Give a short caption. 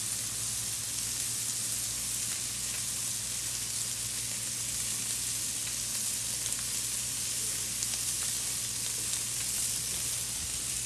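Steaks sizzling on a hot Blackstone flat-top griddle, a steady hiss of frying.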